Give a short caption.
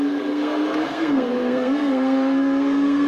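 Hatchback slalom race car's engine revving hard and dropping again and again as it accelerates and brakes through cone chicanes.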